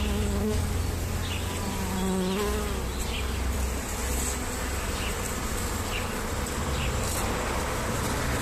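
Honeybee buzzing in flight, passing close twice, with a wavering pitch.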